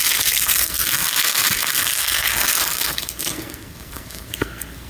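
Plastic shrink-wrap crinkling as it is peeled off a Blu-ray case, for about three seconds, followed by a few faint clicks.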